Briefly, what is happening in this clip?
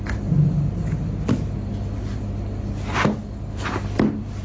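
Fingers tapping on, sliding over and handling a white cardboard product box on a desk mat, giving scattered sharp taps and a few short scraping rubs. A steady low hum sits underneath.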